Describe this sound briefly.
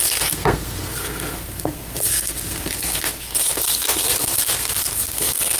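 Plastic shrink-wrap being torn and crinkled off a cardboard game box, in repeated crackling bursts.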